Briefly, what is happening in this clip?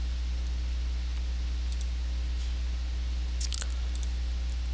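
A few faint computer mouse clicks.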